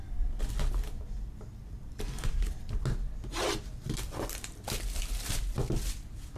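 Plastic wrapping on a trading-card hobby box being torn open and crinkled by hand, with irregular sharp crackles as the box is opened.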